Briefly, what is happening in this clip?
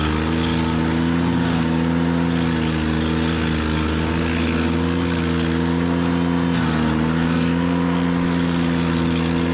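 Ventrac 4520Z tractor's engine running hard to drive a KC220 stump grinder, over a steady hiss.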